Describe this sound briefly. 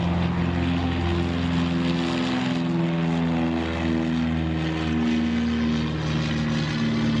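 Piper PA-23-250 Aztec's twin piston engines at takeoff power as it rolls and climbs away, the pitch falling as it passes.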